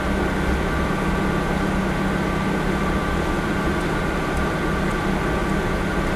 early morning ambience in the great hall, at Trieste main station
(SD702, DPA4060)
Trieste, Italy